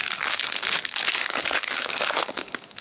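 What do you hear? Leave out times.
Foil wrapper of a Pokémon trading-card booster pack crinkling and tearing as it is opened by hand.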